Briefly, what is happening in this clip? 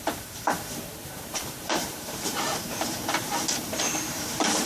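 Scattered small clicks and knocks of someone moving about a room and handling things.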